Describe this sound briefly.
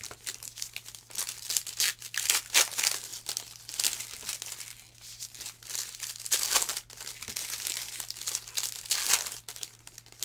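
Foil wrappers of 2019 Donruss Elite Football card packs crinkling and crumpling in hands as the packs are opened, in irregular rustling crackles, with a steady low hum underneath.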